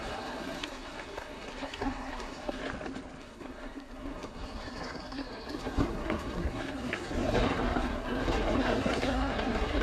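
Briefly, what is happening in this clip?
Scott Spark full-suspension mountain bike rolling down a dirt singletrack: tyres crunching on dirt, with the bike clattering and rattling over bumps.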